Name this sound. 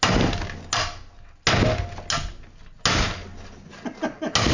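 hammer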